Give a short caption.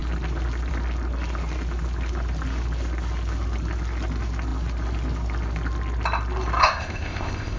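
Tomato-sauce chicken stew simmering in a frying pan, a steady low cooking noise with a constant hum under it. A few sharp clinks and knocks stand out.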